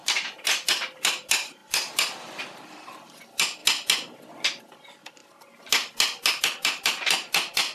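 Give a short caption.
Hammer tapping a hardwood table frame's joints together.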